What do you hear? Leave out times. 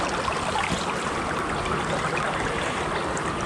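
Creek water running steadily, an even rushing wash.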